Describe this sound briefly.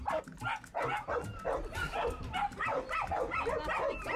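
Many dogs barking at once, a dense run of short, high barks and yips overlapping one another without a break.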